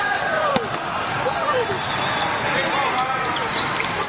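Volleyball hall sounds: sneakers squeaking on the sport court and a sharp ball strike about three-quarters of a second in, with a few lighter ball contacts later, over steady background voices in a large hall.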